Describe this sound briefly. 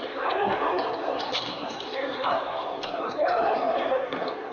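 Basketball game sounds in a large echoing arena: the ball bouncing on the hardwood, short squeaks and knocks of play, and voices calling out on the court.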